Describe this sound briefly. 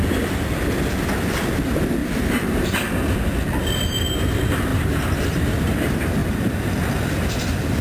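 Freight train of covered hoppers and flatcars rolling past close by. A steady rumble and clatter of steel wheels on rail dips briefly a few times, with faint high wheel squeal at times.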